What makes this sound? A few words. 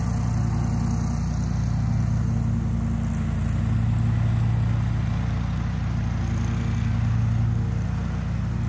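lawn mower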